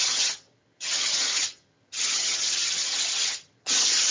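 Air blow gun on a coiled compressor hose letting out short blasts of compressed air: four hisses that start and stop sharply, the last two longer than the first two.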